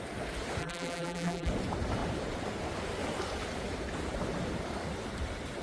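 Steady wind buffeting the microphone, with the wash of the sea beneath it.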